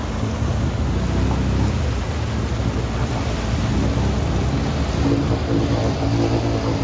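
ATV engine running hard while its spinning tyres churn through deep mud and throw up a spray of it: a loud, dense rumble of engine and splattering mud. The engine note stands out more clearly about four and a half seconds in.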